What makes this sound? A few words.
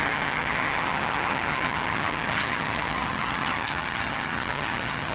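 wind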